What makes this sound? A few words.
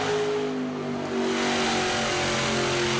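truck engine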